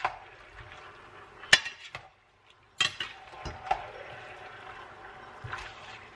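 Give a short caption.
Spatula stirring chunks of pork in a stainless steel frying pan, with scattered sharp clinks of the utensil against the pan.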